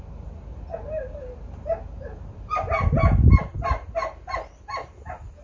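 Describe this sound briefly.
A dog's high, short yelps and whines: a few single calls and a wavering whine.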